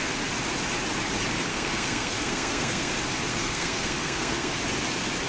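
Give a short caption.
Rainwater pouring in many streams from a leaking station roof and splashing onto the tiled platform floor: a steady rushing splash.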